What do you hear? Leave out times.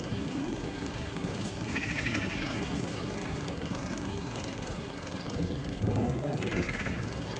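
Outdoor marina quayside ambience: a steady low rumble.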